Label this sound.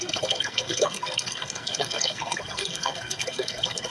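aquarium water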